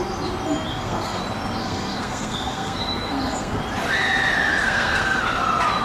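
Electric train's motor whine falling steadily in pitch for about two and a half seconds, starting about three and a half seconds in, as a train slows.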